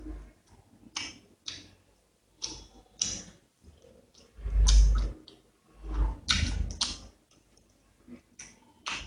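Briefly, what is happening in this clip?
Close-up mouth sounds of eating by hand: irregular wet clicks and smacks of chewing rice and fried fish.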